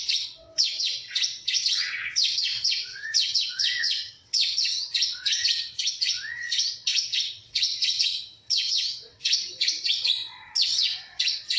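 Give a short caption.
Long-tailed shrike (cendet) chirping: a long run of short, rapid, high-pitched phrases, one after another with brief gaps.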